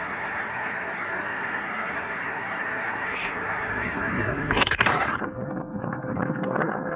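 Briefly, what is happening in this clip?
Steady rush of a waterfall in a narrow rock gorge.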